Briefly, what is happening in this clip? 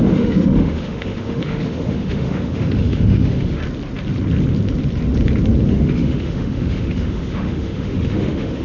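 Steady rain with rolling thunder.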